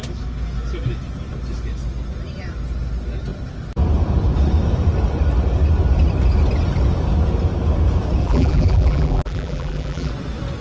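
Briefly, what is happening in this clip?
Low engine and road rumble heard from inside a coach, in separate edited shots.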